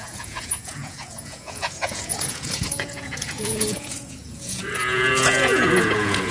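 Small dog whimpering and whining in short faint bursts, then a longer, louder whine that falls in pitch near the end.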